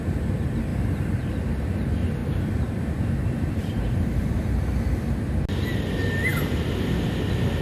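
Steady low rumble of city background noise, like distant traffic, with one short bird call about five and a half seconds in that rises and then drops in pitch.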